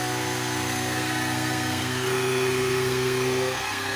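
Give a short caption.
Diesel injection pump test bench running: its electric motor spins the serviced four-element diesel injection pump for calibration, a steady mechanical hum of several tones.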